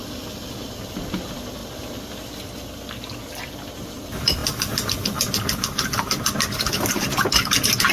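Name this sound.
tapping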